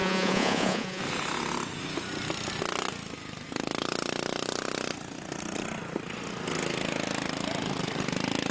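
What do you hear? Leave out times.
Racing ride-on lawnmower engines running hard as the mowers race past, in several loud pass-bys that swell and fade.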